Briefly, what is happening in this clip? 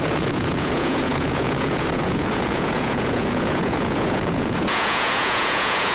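Jet engines running on an aircraft carrier's flight deck as a steady low rumble.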